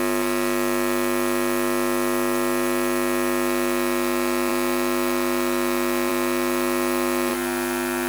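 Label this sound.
electrical hum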